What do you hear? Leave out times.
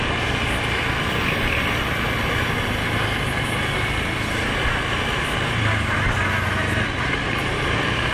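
2019 Suzuki King Quad 750's single-cylinder four-stroke engine running steadily under way on a dirt trail.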